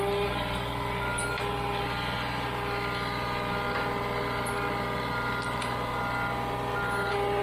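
John Deere 35G mini excavator's diesel engine running steadily while the hydraulics work the boom and bucket, with whining tones coming and going. A sharp metallic clank sounds shortly after the start, and a lighter one about one and a half seconds in.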